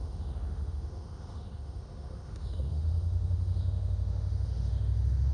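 Outdoor background with a low rumble that builds steadily louder from about three seconds in.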